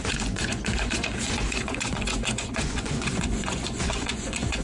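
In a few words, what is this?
clicks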